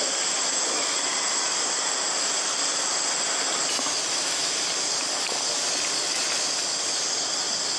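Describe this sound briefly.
Steady, high-pitched chorus of insects buzzing in the trees.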